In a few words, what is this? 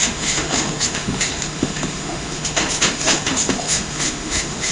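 knife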